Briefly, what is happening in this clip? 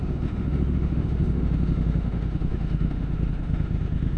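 Triumph Speed Twin 1200's parallel-twin engine running under way, steady for most of the stretch.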